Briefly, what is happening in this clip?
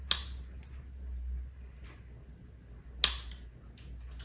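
Wheeled mosaic glass nippers snapping through small pieces of black stained glass, about five sharp cuts at uneven intervals.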